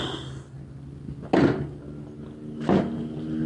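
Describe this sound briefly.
A series of sharp knocks and clinks, some in quick succession, of hard objects struck or handled.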